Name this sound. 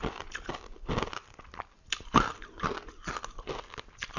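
ice chewing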